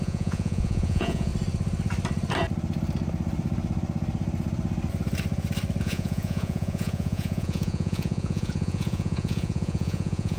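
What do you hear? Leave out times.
Metal kitchen utensils clinking and scraping: a spoon knocking against a metal wok as pork adobo is spooned out, a scattered run of clinks.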